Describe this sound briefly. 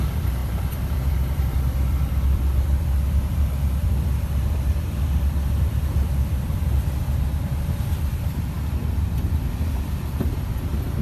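Steady low engine and road rumble heard inside a moving truck's cab.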